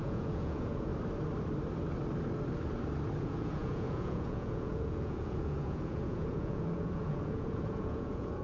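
Dirt bike engine running steadily at low revs while the bike rolls through a low concrete tunnel.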